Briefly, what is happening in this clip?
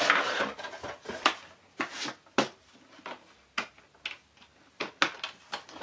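Packaging being handled: rustling of shredded paper and cardboard.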